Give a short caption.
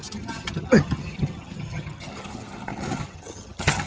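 Outdoor voices.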